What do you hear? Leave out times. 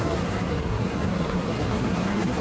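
Open canal tour boat under way: its engine runs steadily with a low hum, with water rushing along the hull and wind buffeting the microphone.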